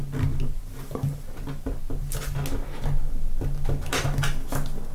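Hard plastic cable connectors on an EcoFlow PowerStream microinverter being handled and worked on their sockets: a string of small clicks and knocks, with a few sharper clicks about two and four seconds in.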